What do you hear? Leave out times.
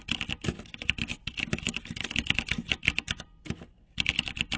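Rapid, irregular clicking that runs in spurts.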